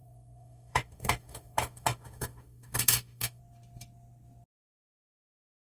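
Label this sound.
screwdriver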